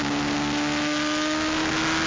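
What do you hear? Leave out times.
Racing sidecar outfit's engine heard onboard at racing speed, very loud and close.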